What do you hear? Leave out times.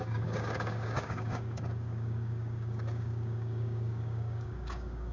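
Engine of a bucket-digging machine running steadily under load while it digs, its low note shifting a few times. Scattered scraping and cracking as the bucket cuts through soil and stones.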